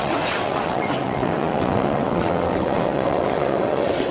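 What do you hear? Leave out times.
Freight train of tank cars rolling past close by: steady wheel-on-rail running noise with a few faint clicks.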